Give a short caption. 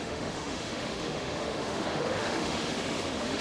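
Freight train cars rolling past: a steady rumble and clatter of steel wheels on the rails as covered hoppers, boxcars and tank cars go by.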